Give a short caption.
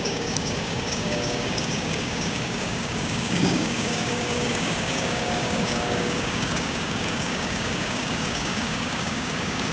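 N scale model trains running on the layout track: a steady hissing run noise of small motors and wheels.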